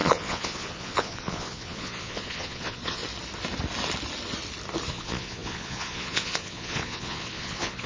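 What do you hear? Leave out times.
Plastic bubble wrap crinkling and rustling as it is pulled and folded back off a cardboard box, with scattered sharp crackles.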